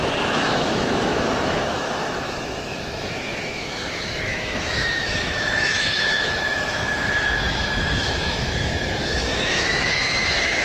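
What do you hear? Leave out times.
Mitsubishi F-2A fighter's single F110 turbofan running at taxi power: a steady jet whine over a low rumble.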